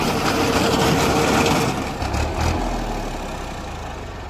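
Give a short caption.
Tractor diesel engine running steadily while powering a front-mounted reaper binder through standing wheat, growing louder as it comes closer.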